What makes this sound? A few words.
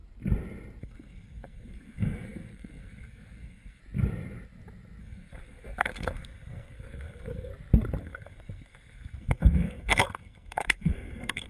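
water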